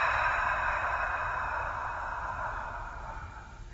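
One long cleansing exhale through the mouth, a breathy rush that slowly fades away to almost nothing.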